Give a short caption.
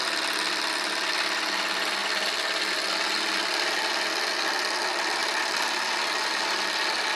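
Miniature hot-air Stirling engine generator running fast, a steady mechanical whir with a quick light clatter.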